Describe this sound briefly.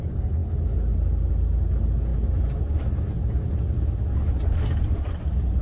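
Semi truck's International MaxxForce 13 diesel engine running under way with steady road noise, heard from inside the cab.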